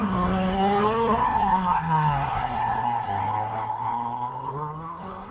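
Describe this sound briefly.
Drift car's engine heard from inside the cabin while drifting in a low gear.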